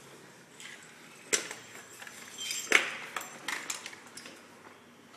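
SCBA air pack being lifted off the floor and swung onto the wearer's back, its harness buckles and metal fittings clinking and knocking. There is a sharp knock just under one and a half seconds in, a louder one about two and a half seconds in, and smaller clinks after it.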